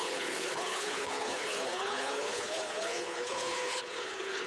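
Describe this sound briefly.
Several motor engines running and revving, their pitch rising and falling.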